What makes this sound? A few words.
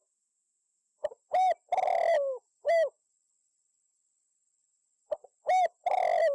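spotted dove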